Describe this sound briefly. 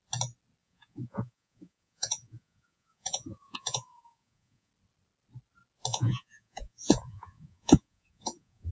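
Computer mouse buttons clicking: irregular single and double clicks, a few with a duller knock.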